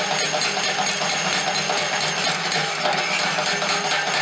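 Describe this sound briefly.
Homemade Hardy Hammer striking a hot railroad spike over and over to draw it out, played sped up so the metal-on-metal blows run together into a fast, continuous rattle.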